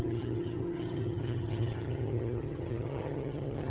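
A steady engine drone: a low hum with several held tones above it, shifting slightly near the end.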